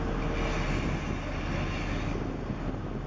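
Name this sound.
backhoe loader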